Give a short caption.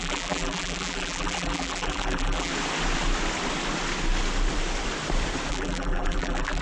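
Water running over a rock slab in a mountain brook.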